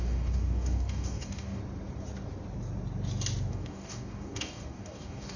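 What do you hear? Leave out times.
Small metal instruments being handled: irregular, light, sharp clicks and snips over a low steady hum.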